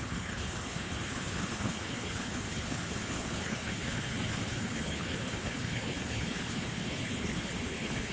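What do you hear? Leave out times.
A twin-engine business jet's turbofan engines running at idle on the ramp: a steady jet roar with a high whine on top.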